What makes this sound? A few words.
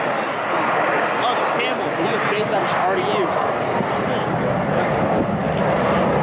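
jet airliner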